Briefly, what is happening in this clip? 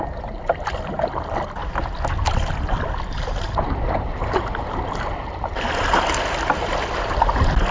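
Kayak paddling: water splashing and dripping off the paddle, with wind rumbling on the microphone.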